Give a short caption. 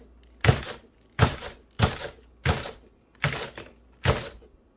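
Redcat SixtyFour RC lowrider hopping on its single servo with a short alloy servo horn.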